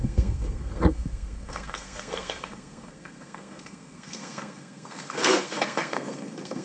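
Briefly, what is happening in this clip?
Handling noise from a hand-held camera.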